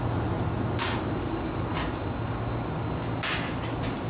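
Two faint, short clicks about two and a half seconds apart, as quarter-inch nuts are set into a table saw's miter slot, over a low steady hum.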